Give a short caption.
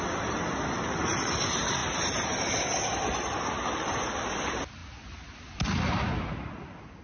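Canister mortar shell firing.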